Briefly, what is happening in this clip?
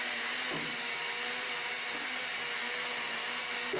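Countertop blender motor running steadily, liquefying a jar of chopped vegetables and water into juice.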